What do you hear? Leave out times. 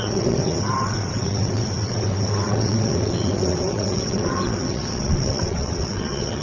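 Steady high insect buzz.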